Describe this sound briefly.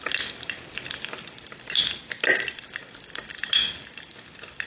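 Carbonated liquid fizzing in a glass mug: a constant patter of tiny bubble pops and crackles.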